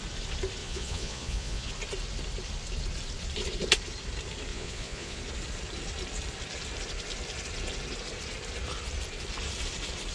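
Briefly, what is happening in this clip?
A folding knife scraping canned beef out of a tin into a cooking pot over a steady hiss.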